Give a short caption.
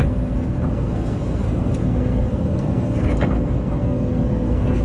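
CAT 308 excavator working, its diesel engine running steadily under load with a steady hydraulic whine, and a few sharp knocks scattered through.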